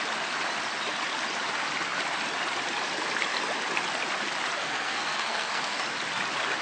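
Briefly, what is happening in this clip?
Shallow river running over rocks and small riffles: a steady, even babble of splashing water.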